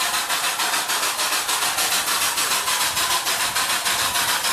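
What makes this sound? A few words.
steam locomotive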